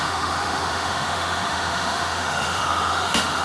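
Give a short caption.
Handheld embossing heat tool blowing steadily as it melts embossing powder on a metal frame.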